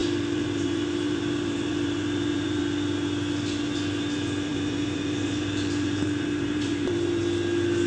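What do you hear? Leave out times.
A steady mechanical hum with a strong low drone, slowly swelling and easing in loudness, with a few faint ticks.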